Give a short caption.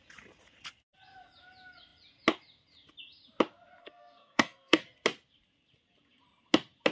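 Chickens clucking and calling in the background, while a PVC pipe trap is handled.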